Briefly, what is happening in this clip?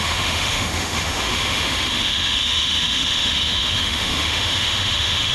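Loud, steady rush of freefall wind buffeting a helmet-mounted camera microphone during a skydive.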